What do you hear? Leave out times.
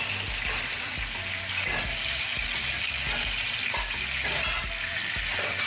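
Two seasoned snapper just laid into hot oil in a frying pan, frying with a steady sizzle and scattered crackles and pops.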